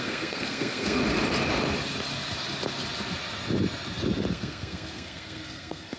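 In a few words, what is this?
wind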